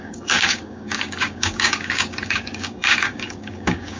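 Hard little beads clicking and clattering as they are handled, with a sharp click about half a second in, another about three seconds in, and lighter ticks between.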